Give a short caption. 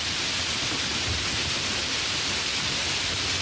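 Steady rain falling, a continuous even hiss of drops with no break.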